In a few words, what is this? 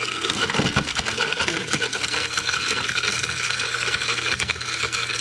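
electric grinder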